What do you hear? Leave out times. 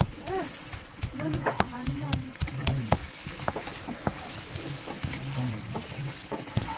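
Pork sizzling as it fries in a pot, with a ladle stirring it and clicking irregularly against the pot.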